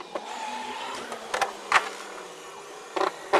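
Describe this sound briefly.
Irregular clicks and knocks of hand work on a canoe's gunwale.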